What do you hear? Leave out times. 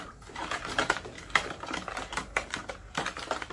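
A spoon stirring blended ginger, rice and sugar in a small plastic bucket: a continuous run of quick, irregular clicks and scrapes against the bucket.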